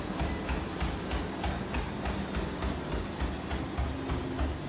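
Rapid, even footfalls pounding a motorised treadmill belt at a 20 km/h sprint, about three strides a second, over the steady low rumble of the treadmill's motor and belt.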